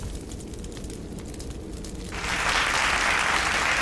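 Low rumble of a rocket explosion dying away, then, about two seconds in, applause from an audience starts up.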